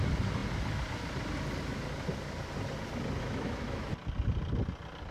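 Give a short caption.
Wind rumbling on the microphone outdoors.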